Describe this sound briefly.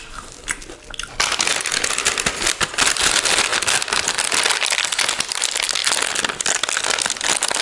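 Close-miked crunching and chewing of crisp Balaji packet snacks, with many sharp bites.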